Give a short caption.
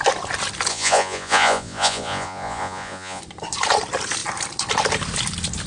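Live fish and eels thrashing in a plastic bucket with a little water: irregular wet slaps and splashes as they flop against each other and the bucket's sides.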